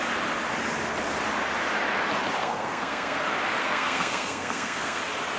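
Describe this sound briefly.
Road traffic: a vehicle passing on the highway.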